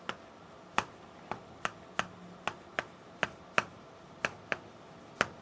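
Chalk clicking against a chalkboard while words are written: about a dozen short, faint, irregularly spaced clicks as the chalk strikes the board.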